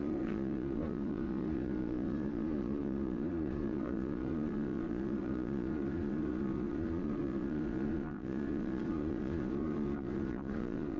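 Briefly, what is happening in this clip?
Yamaha WaveRunner engine, fitted with a Riva power intake kit, running under way at a steady throttle; its note holds an almost constant pitch.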